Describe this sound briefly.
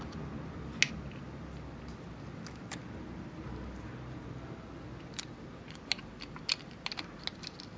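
Small hard-plastic clicks, taps and snaps from a toy candy case shaped like a Tamagotchi 4U being pulled apart, its picture insert handled, and clipped back together. The clicks come in scattered short clusters.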